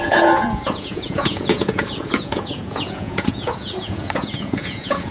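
Metal clinks and knocks as the lid comes off an aluminium rice pot and a ladle stirs the cooked rice, over a steady run of short, falling, high cheeps from chickens.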